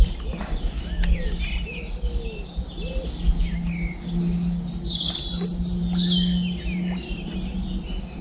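Birds singing and chirping, with quick high chirps and trills that grow busier about halfway through.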